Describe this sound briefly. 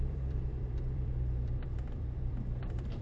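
Car engine idling, heard from inside the cabin.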